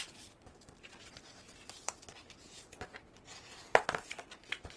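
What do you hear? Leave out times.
Scored white cardstock being handled, folded along its score lines and creased: faint, scattered paper rustles with a few light taps and ticks.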